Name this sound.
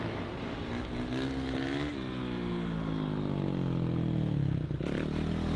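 dirt bike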